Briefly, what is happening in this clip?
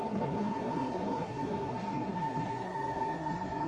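Tokyo Metro 03 series chopper-controlled subway train running, heard inside the car.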